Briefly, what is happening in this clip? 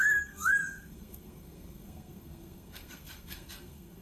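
Caged laughingthrush (poksay) singing: a short note.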